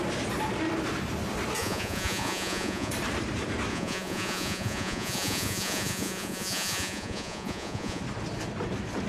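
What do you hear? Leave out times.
Freight train of tank cars and boxcars rolling past close by.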